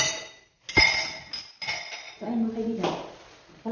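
Salvaged dishware being handled: two sharp ringing clinks about a second apart, each ringing on briefly.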